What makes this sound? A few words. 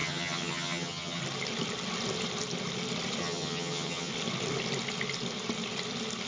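faucet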